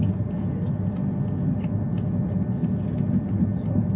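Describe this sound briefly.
Thalys high-speed train running, heard from inside the passenger car: a steady low rumble with a faint hum and scattered small clicks and creaks.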